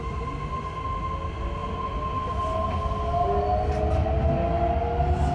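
Keihan 3000-series electric train running, heard from inside the car: a low rumble of wheels on rail under a motor whine of several tones that climbs in pitch as the train picks up speed. A steady higher tone fades out about halfway through, and a few light clicks come from the track.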